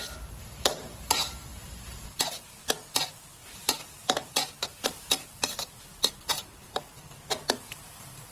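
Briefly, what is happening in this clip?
Metal spatula clanking and scraping against a metal wok while stir-frying pork in sauce, with a light sizzle. A few separate clanks come first.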